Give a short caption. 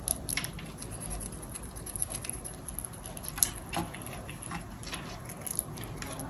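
Fox squirrel chewing nuts.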